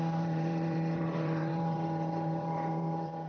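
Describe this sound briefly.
Ferry boat's engine running under way, a loud steady drone that holds one pitch throughout.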